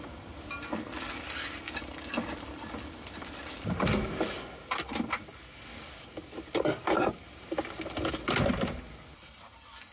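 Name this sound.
frying food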